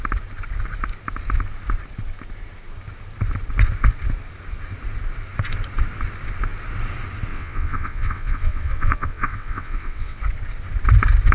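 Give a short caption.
Mountain bike riding over rough, technical singletrack, heard from a camera on the bike or rider: a constant clatter of knocks and rattles over a low rumble.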